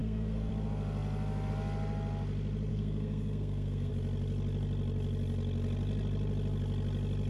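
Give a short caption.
Off-road pickup truck engines running while driving through deep snow.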